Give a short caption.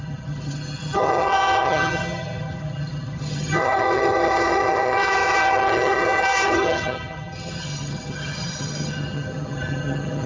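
EMD SW9 switcher locomotive's diesel engine running as it moves off.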